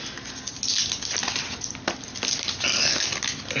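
Wrapper of a small Starburst-type chewy sweet being unwrapped by hand: irregular crinkling crackles with a few sharper clicks.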